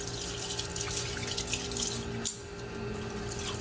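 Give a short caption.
Tap water running over a hand-held toupee and splashing into a sink as it is rinsed, with a steady low hum underneath.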